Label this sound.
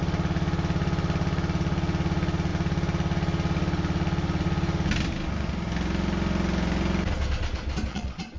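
lawn tractor engine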